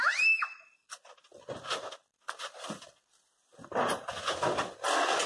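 A chicken squawks once right at the start. Then come bursts of rough scraping and rustling as the wooden chicken coop is shifted and handled on the Jeep's roof rack, the longest burst near the end.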